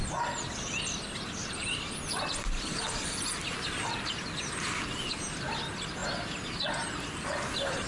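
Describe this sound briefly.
Outdoor yard ambience: small birds chirping on and off, with repeated footsteps crunching on gravel and wood chips.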